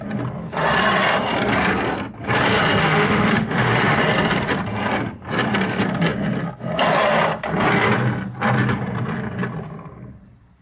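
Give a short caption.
Plastic wheels of a toy convertible car rolling back and forth on a tabletop.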